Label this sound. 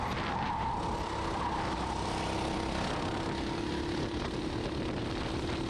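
kart engine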